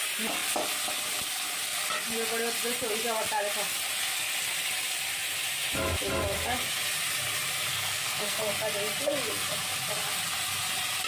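Drumstick pieces sizzling in hot oil in an aluminium kadai, stirred and scraped with a metal spatula, with scattered knocks of the spatula on the pan. About five and a half seconds in there is a louder clatter as masala paste is tipped in from a mixer jar.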